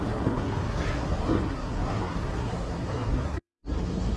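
Surf on a rocky shore with wind on the microphone: a steady rushing noise with a heavy low rumble. It drops out for a split second about three and a half seconds in, then comes back.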